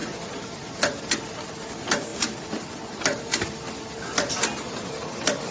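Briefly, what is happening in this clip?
Double-sided tape applicator machine running.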